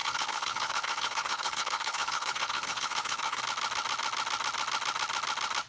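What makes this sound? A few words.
camera shutter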